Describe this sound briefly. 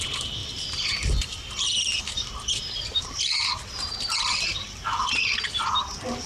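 A colony of budgerigars chirping and squawking, many short calls overlapping.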